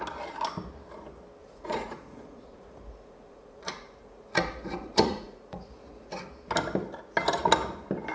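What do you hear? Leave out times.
Bearings being push-fitted into a 3D-printed plastic gear by hand: irregular clicks and light knocks of small hard parts.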